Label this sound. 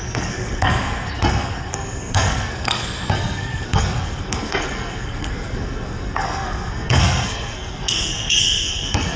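basketball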